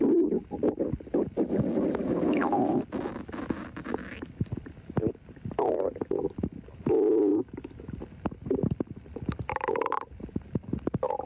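Stomach gurgling and rumbling: a run of irregular bubbly gurgles and short pops that swells louder several times, with a loud gurgle near the end.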